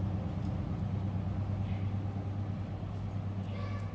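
Steady low electrical hum with faint room background noise.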